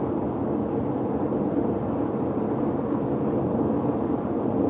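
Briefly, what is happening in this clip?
Steady road and engine noise inside a moving car's cabin, with no rise in pitch: the car is not speeding up even though the driver has the pedal pressed far down, a fault that keeps coming back.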